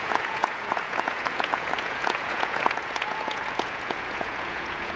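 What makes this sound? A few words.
crowd applause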